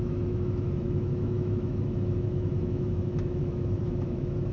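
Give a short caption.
Fendt 720 tractor's six-cylinder diesel running steadily under ploughing load, heard inside the cab.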